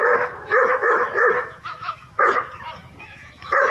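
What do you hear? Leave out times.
Dog barking in quick runs of short, high-pitched barks, about five runs with pauses between.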